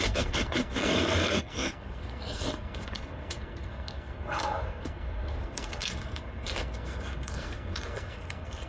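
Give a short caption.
Boiled snow crab legs being broken and their shells pulled apart by hand: a run of crackling clicks and scraping.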